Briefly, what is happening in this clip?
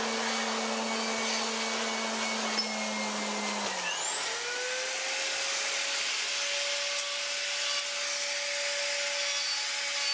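Small handheld electric rotary carving tool whining steadily while its burr grinds and scrapes the wood.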